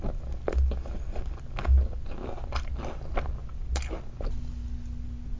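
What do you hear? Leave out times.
A person biting and chewing crunchy food close to the microphone.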